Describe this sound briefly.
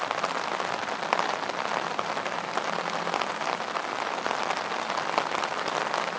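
Steady rain falling, with many sharp little ticks of single drops hitting.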